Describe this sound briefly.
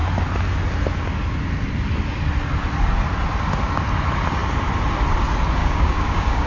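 Volkswagen Caravelle T6's 2.0 TDI four-cylinder diesel idling steadily, heard from outside around the back of the van.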